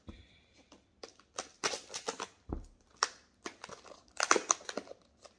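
Clear plastic jewellery packaging crinkling and clicking as it is handled in the hands, in irregular short crackles, loudest a little past the middle and again near the end.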